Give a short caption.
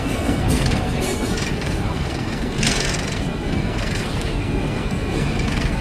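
Hong Kong double-decker tram running along its street track, heard from inside on the upper deck: a steady rumble of wheels on rail, with frequent clicks and rattles from the car body and a thin high whine now and then.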